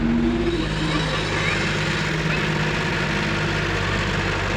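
Caterpillar E108 excavator's diesel engine running steadily as the machine swings its boom around, with a brief higher tone near the start.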